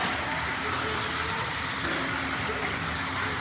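Several electric 1/10-scale RC stock buggies racing on an indoor dirt track, a steady, even mix of motor and tyre noise.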